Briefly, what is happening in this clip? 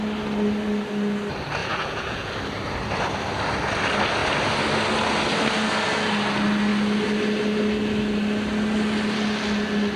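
Twin 4.3-litre V6 petrol engines of a Princess 266 Riviera powerboat running flat out, a steady engine note over the rush of water and wind.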